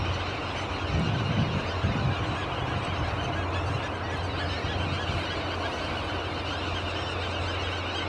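A dense background chorus of many birds calling at once, the calls overlapping without a break, over a steady low hum.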